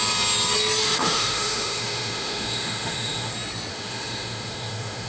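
Electric motor and propeller of a ParkZone Champ micro RC airplane whining at high throttle as it is hand-launched, with a sharp click about a second in. The whine then fades steadily as the plane flies away.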